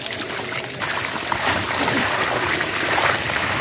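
A heap of netted live fish flapping and splashing in shallow muddy water on a tarp, with water trickling and pouring off them: a steady wet patter of many small slaps that grows a little louder about a second in.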